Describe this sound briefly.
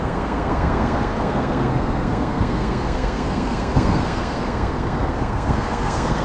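Rushing wind and tyre noise on a wet road from a bike in motion.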